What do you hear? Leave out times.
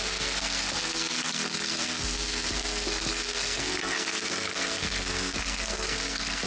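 Masala-coated fish pieces shallow-frying in hot oil on a flat iron tawa: a steady, loud sizzle of bubbling oil, with the odd click of a metal spatula against the pan.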